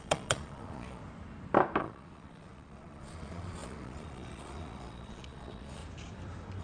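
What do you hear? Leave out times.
Sharp metallic taps and clinks as a seal collar is driven into a Mahindra Scorpio power steering rack tube.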